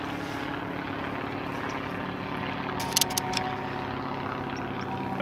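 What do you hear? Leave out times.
A steady low engine drone, distant, holding an even pitch.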